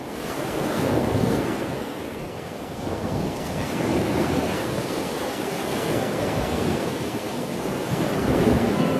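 Ocean surf washing in, swelling and ebbing in about three slow waves.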